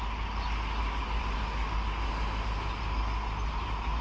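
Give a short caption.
Diesel train engine running with a steady low rumble and a thin steady whine, slowly growing louder.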